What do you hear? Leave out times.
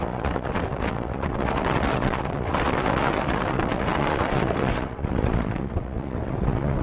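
Wind buffeting the microphone over the rush of a boat running across open water.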